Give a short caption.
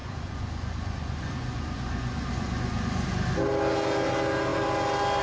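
Train horn blowing the long, long, short, long grade-crossing signal, a chord of several tones, over the low rumble of an approaching train that grows louder.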